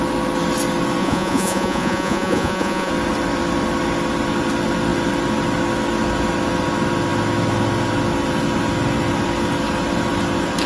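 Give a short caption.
Desktop laser cutting machine running with a steady, even hum holding several constant tones.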